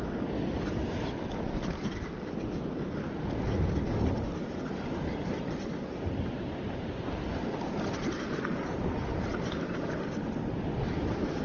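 Wind buffeting the microphone over the steady wash of ocean swell against a rock ledge, with a few light ticks.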